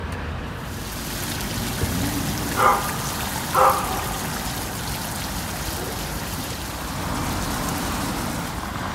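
Steady splashing of water pouring from garden hoses onto the pavement, floodwater being pumped out of a property. Two short, louder sounds about a second apart are heard near the middle.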